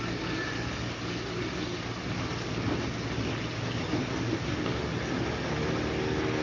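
Pot of crabs and broccoli sizzling steadily on the stove as the cooking liquid cooks down nearly dry.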